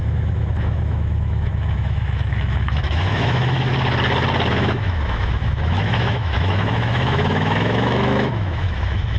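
Pickup truck engine revving hard through a mud pit, its pitch climbing and dropping several times as the throttle is worked, with a long rising rev near the end that falls off sharply. Spinning tires churn and throw mud.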